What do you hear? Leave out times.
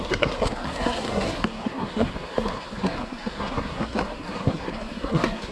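Mountain bike descending a steep, loamy dirt trail.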